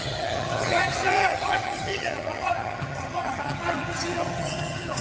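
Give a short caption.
A basketball being dribbled and bounced on a hardwood court during play, with players' footfalls, echoing in a large gym.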